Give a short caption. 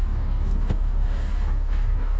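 Cabover semi truck's diesel engine running with a steady low drone, heard from inside the cab as the truck rolls slowly to a stop.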